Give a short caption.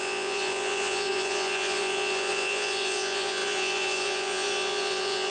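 Table saw running and cutting a groove along a wooden board: a steady high motor-and-blade hum under a dense cutting noise.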